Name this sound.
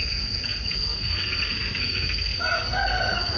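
insects and rooster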